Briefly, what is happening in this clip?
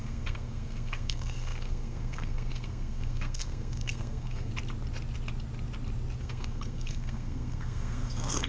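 Mapo tofu being chewed with the mouth closed: faint, scattered wet clicks.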